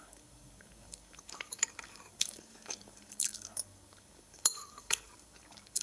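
Close-miked eating of borscht from a spoon: chewing with many small wet clicks and smacks scattered throughout.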